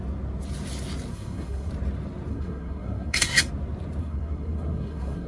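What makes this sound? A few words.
phone camera shutter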